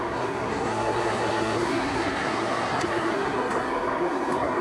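Steady mechanical engine drone with a constant low hum, and a faint high whine that rises during the first second and then holds steady.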